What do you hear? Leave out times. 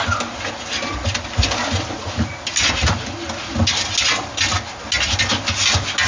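Shredded paper bedding rustling and crinkling in many short, irregular clicks as a puppy shifts on it and a hand handles it, over soft low bumps.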